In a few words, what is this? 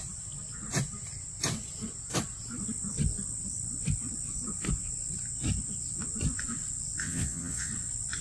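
knocking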